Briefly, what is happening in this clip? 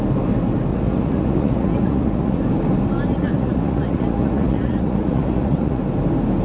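Steady low rumble of a jet airliner heard from inside the cabin at a window seat beside the wing engine: engine and airflow noise as the plane descends toward landing.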